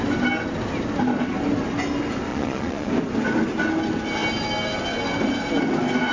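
Train of a Class 73 electro-diesel locomotive and coaches passing slowly at close range on street-running track, wheels clattering over the rails. A high-pitched steady squeal comes in about halfway through as the coaches roll by.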